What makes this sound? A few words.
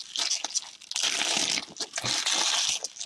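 card pack wrapper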